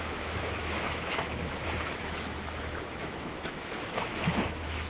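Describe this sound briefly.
Sea waves washing against the shore rocks, with wind buffeting the microphone as a low rumble that comes and goes.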